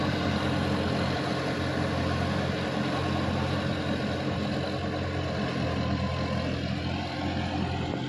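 Sonalika DI-50 RX tractor's diesel engine running steadily while it pulls a rotary tiller through the soil, fading slowly as it moves away.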